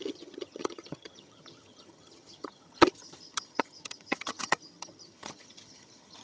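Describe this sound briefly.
Thin clear plastic drinking cups being handled, flexed and pushed into one another: irregular runs of crackling and clicking plastic.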